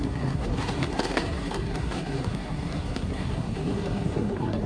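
Steady engine and road noise of a vehicle being driven along, with no sudden changes.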